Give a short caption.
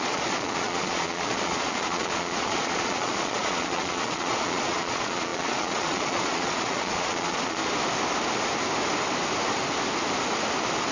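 Steady rush of a fast, clear river running over rocks, with white water churning close by.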